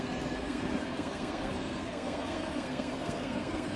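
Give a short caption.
Steady rushing background noise with a low hum and no distinct events.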